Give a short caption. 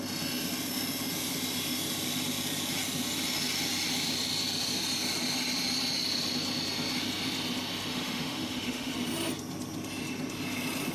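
Wood lathe running with a steady hum while a hand-held turning tool cuts a spinning purpleheart blank, a continuous hissing scrape of shavings coming off.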